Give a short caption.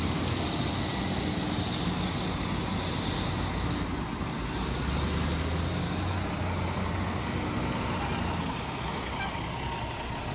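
Heavy diesel dump-truck engines running and idling, a steady low drone whose engine speed shifts up and down several times.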